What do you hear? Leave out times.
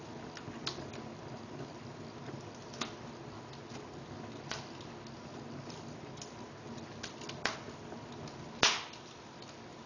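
Wood fire burning in an open fireplace.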